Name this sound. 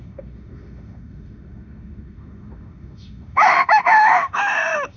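rooster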